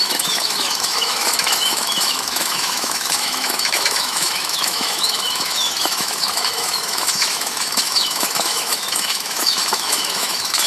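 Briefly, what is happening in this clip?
Steady rattling and rolling noise from a vehicle with a metal front rack riding over stone paving, with many short high chirps throughout.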